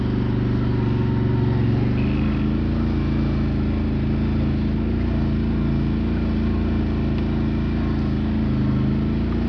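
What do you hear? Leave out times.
Quad (ATV) engine running steadily under load as it climbs a rutted forest track, heard from on board.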